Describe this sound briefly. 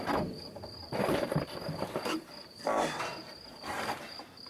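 Wooden pallets being carried and set down.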